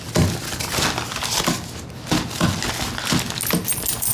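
Paper shopping bag and purse being handled at a shop counter: a string of short rustles and clicks, with a faint high clink near the end.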